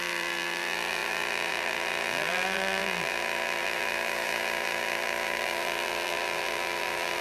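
Air compressor running steadily while a strapped ATV tire is overpressurized to seat its beads, with one sharp click just after the start.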